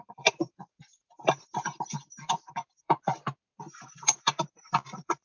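Small mortar and pestle crushing and grinding whole cubeb peppercorns and cloves: an irregular run of short knocks and gritty clicks, several a second.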